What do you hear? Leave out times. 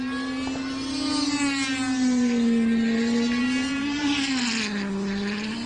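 Small glow-fuel two-stroke engines of control-line combat model airplanes running flat out: a steady, high-pitched buzzing drone that wavers slowly up and down in pitch.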